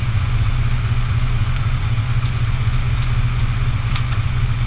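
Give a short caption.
Mitsubishi Fuso Super Great tractor unit's diesel engine idling steadily.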